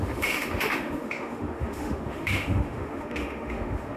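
Plastic building blocks clicking and clacking together as they are handled and pressed on, a few sharp clicks, the loudest about two and a half seconds in.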